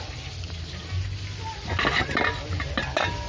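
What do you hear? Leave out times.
Metal ladle, aluminium cooking pot and its lid clinking and knocking together in a series of short, irregularly spaced clinks.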